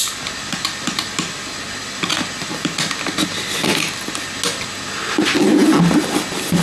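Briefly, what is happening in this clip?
Unboxing a cardboard box by hand: irregular clicks, knocks and scrapes of cardboard and plastic, with brief rustles of packing material as it is cut open and the lid and inner wrapping are lifted off.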